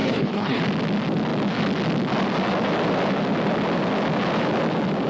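Nuclear explosion rumble laid over the Trinity test footage: a deep, even rushing noise that cuts in suddenly and holds steady without a break.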